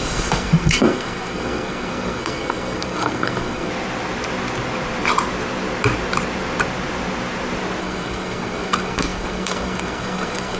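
Scattered light plastic clicks and taps as a yellow Blind Mark drywall-locator target is handled and pressed into a blue plastic electrical box, a quick run of them at the start and single ones after. A faint steady hum runs underneath.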